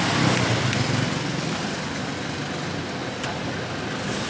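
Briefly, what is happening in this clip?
Road traffic going past, with a steady outdoor hiss.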